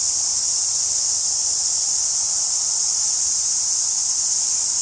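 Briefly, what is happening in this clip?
A hectic chorus of cicadas: a steady, high-pitched drone that does not let up.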